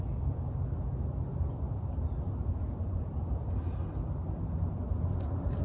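Outdoor background: a steady low rumble with a handful of short, high, falling bird chirps spaced about a second apart. A few light clicks come near the end.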